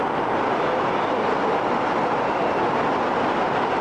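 Heavy rain pouring down, a loud, steady hiss that never lets up.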